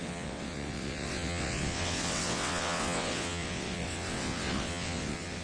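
Sea surf washing on the shore, with one wave surging up and breaking about two seconds in, then drawing back.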